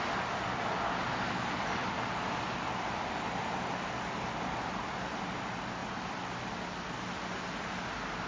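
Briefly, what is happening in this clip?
Steady airport background noise from taxiing jetliners and road vehicles.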